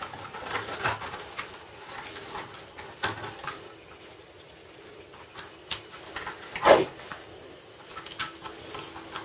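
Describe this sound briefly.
Hands handling wires, plastic plug-in terminal connectors and a small circuit board: faint scattered clicks, taps and rustles, with a few sharper clicks spread through.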